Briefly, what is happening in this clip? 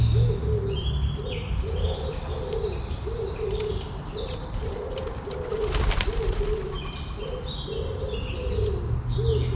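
Small birds chirping throughout.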